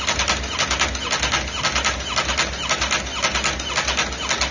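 Ducati Panigale V4 racing superbike's V4 engine idling on its stand, loud with a lumpy, uneven pulse of several beats a second over a steady low throb.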